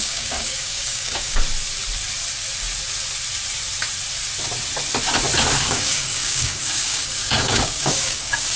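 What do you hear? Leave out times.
Shredded cabbage and meat sizzling in a nonstick frying pan on a gas burner.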